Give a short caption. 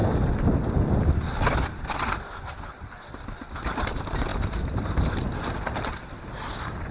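Mountain bike tyres rolling fast over a rough gravel and stone trail, crunching, with frequent sharp clatters from stones and the bike and wind rushing over the microphone.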